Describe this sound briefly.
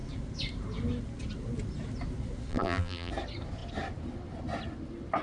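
Kitchen knife striking a wooden cutting board while slicing tomatoes.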